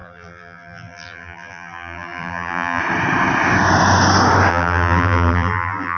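A car driving toward the listener on a paved road and passing close by: tyre and engine noise grows louder, peaks about four seconds in, then fades as it goes past.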